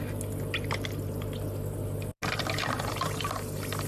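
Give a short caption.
Water sounds.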